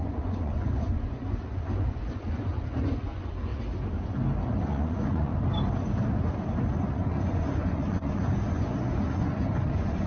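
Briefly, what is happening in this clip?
Tokyo Monorail car running along its elevated concrete beam, heard from inside the cabin as a steady low rumble of running noise.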